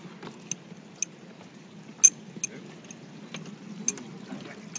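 Miniature steam railway train running, heard from a passenger carriage: a steady low rumble with irregular sharp clicks and clacks from the carriage running gear on the track. The loudest click comes about two seconds in.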